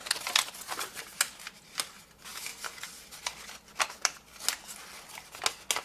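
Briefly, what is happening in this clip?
Pre-creased sheet of origami paper being folded and pinched by hand into a tessellation, with many irregular sharp crackles and rustles as the creases are pressed and pushed into shape.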